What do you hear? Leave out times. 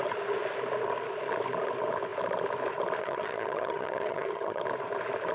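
Mountain bike riding over packed snow, heard from a camera mounted on the bike: a loud, steady rush of tyre and wind noise full of fast rattling from the shaking mount.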